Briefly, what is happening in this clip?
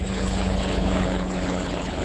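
Eurocopter Tiger HAD attack helicopter flying past: a steady, loud rotor thrum over a thin high turbine whine from its twin turboshaft engines.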